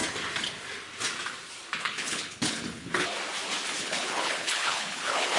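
Footsteps crunching and scuffing on loose rock and rubble, irregular steps with rustling, growing steadier about halfway through.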